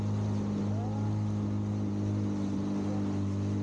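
Outboard motor of a small fishing boat under way at a steady cruising speed: a constant engine drone that holds one pitch, over a steady hiss of rushing water.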